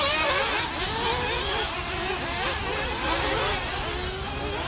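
Several nitro RC buggy engines racing at once, their high buzzing pitches overlapping and constantly rising and falling as they rev up and back off around the track.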